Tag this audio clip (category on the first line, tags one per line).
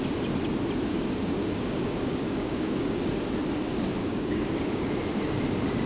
Soundscapes > Nature
phenological-recording
Dendrophone
nature
modified-soundscape
soundscape
field-recording
data-to-sound
raspberry-pi
weather-data
alice-holt-forest
artistic-intervention
natural-soundscape
sound-installation